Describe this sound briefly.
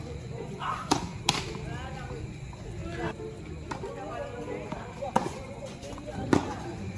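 Tennis ball being struck by rackets and bouncing on a hard court during a rally.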